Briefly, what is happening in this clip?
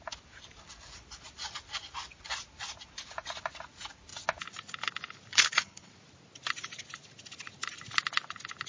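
Stiff brush scrubbing caked dirt off the plastic housing of a Stihl MS170C chainsaw: quick back-and-forth strokes coming in bursts with short pauses.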